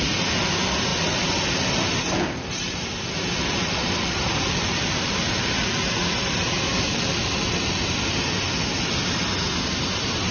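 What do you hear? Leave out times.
Industrial laser cutter cutting 2 mm aluminium sheet.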